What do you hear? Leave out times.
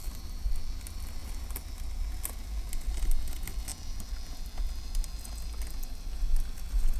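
Traxxas TRX-4M micro RC crawler with a Furitek Micro Komodo brushless motor climbing slowly over rocky steps. Scattered light clicks and crunches come from the tyres and chassis on the grit, over a faint, thin, high motor whine and a low rumble.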